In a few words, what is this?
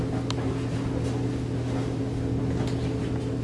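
toilet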